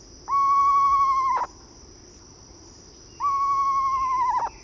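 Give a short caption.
Eastern screech-owl giving its descending whinny, the territorial call.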